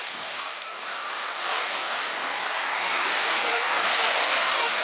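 Sea waves washing onto the shore: a wash of surf that builds to a peak about four seconds in and then falls away.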